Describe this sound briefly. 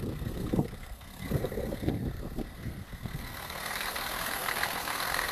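Diesel engine of a Nanbu Jūkan Railway mechanical-transmission railbus running, pulsing unevenly.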